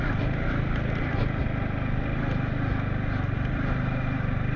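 Yamaha MT-15 V2's 155 cc single-cylinder engine running steadily under way.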